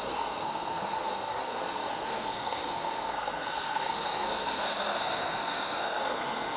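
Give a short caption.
Large-scale live-steam model Shay-type geared locomotive running along the track. It gives a steady hiss together with the running noise of its wheels and gearing, with no distinct chuffing beat.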